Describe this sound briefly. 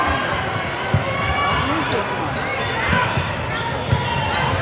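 Volleyball rally in a large indoor hall.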